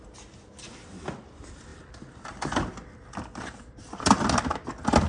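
Items clattering and rustling as they are rummaged through in a storage box: a run of knocks and clicks, busiest and loudest between about three and a half and four and a half seconds in.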